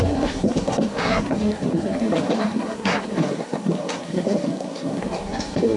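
Scuffing and scraping of clothing, hands and shoes against rock, with bumps and rubbing on the camera, as people climb up through a narrow rock crevice. Faint voices come in near the end.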